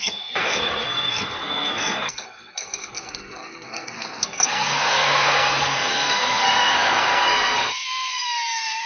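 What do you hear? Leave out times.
Metalworking on a semi truck's V-bar torque rod bearing eye.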